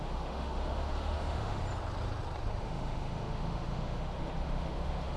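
Motorcycle engine running at road speed under a steady rush of wind and road noise, while the bike overtakes a small truck.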